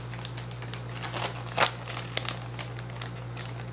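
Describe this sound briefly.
A plastic gift bag crinkling and rustling as it is squeezed and handled, with irregular crackles and a couple of sharper snaps. A steady low hum runs underneath.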